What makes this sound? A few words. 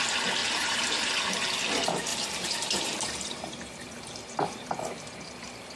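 kitchen faucet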